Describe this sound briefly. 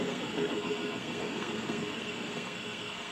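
WM210V bench lathe running and turning a hardened steel stud, with the tool cutting a cone.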